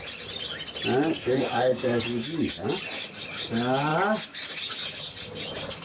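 Budgerigars chattering and warbling in a dense stream of quick chirps, with a man's voice murmuring twice over them.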